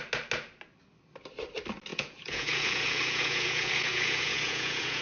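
A spatula scraping and knocking inside a plastic food processor bowl. About two and a half seconds in, the food processor switches on and runs steadily with a motor hum, pureeing thick hummus.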